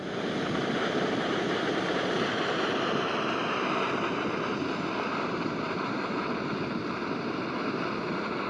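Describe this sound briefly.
Gas camping stove burning under a lidded cook pot, a steady roar that comes in suddenly.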